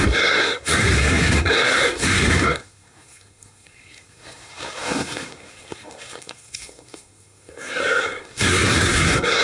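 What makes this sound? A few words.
blowing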